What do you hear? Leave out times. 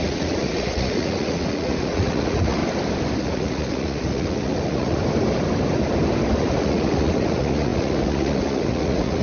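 Winter wind storm blowing hard and steadily in gusts, with wind noise on the microphone.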